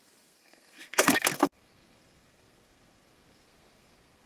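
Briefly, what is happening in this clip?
Scattered small knocks and clicks of a crappie and tackle being handled in a fishing boat after landing, over a steady high insect drone.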